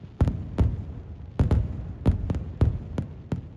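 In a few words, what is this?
fireworks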